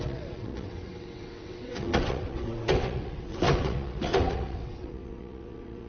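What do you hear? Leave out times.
Hydraulic metal-chip briquetting press running with a steady hum, broken by a series of metallic clanks and scrapes as compressed swarf briquettes are pushed out of the pressing chamber onto the outlet plate.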